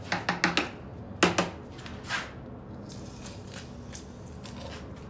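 A few sharp clicks and knocks, the loudest about one and a half seconds in, as a length of white plastic conduit used as a mortar jointer is taken up from a plastic bucket; then faint scraping as the jointer is run along the fresh mortar joints between glass blocks.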